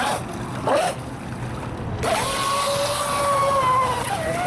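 Electric RC speedboat motor whining in short throttle bursts that rise and fall. About halfway in it settles into a loud, steady high whine at speed, which drops a little in pitch near the end.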